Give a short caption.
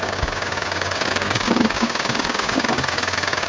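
Bodyshop work noise: a steady rushing hum with several sharp knocks and clatters of handled tools or parts.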